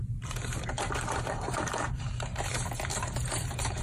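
Metal costume jewelry clicking and clinking in quick, irregular taps as a hand rummages through a pile, with plastic zip bags rustling.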